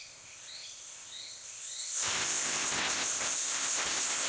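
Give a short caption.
Stovetop pressure cooker whistling.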